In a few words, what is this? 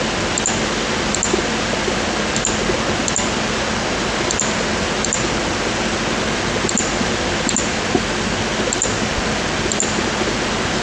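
computer mouse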